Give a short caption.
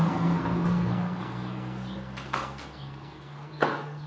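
Plastic cling film being pulled off its roll and stretched over a plastic mixing bowl, crinkling and crackling in many small ticks, to cover pancake batter so it can rest.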